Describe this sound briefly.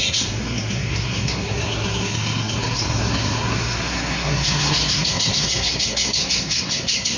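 Fischer's lovebird singing a long 'ngekek', a fast unbroken chattering trill of rapidly repeated high notes.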